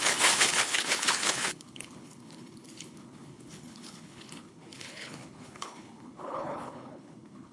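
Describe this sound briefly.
Dry cereal pouring from a plastic bag into a ceramic bowl.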